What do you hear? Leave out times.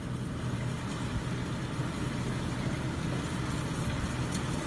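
Agrotech rice combine harvester running steadily as it drives closer, its engine drone and machinery noise growing gradually louder throughout.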